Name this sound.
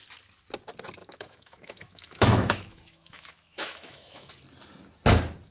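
car door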